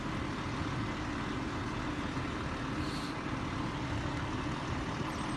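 Steady low rumble of a vehicle engine, with one brief hiss about three seconds in.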